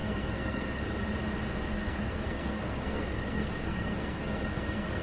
ventilation and heating system in the cellar of the house timmering.
also location of a video installation by Dominik Lejman during the biennale for international light art
Nordrhein-Westfalen, Deutschland, European Union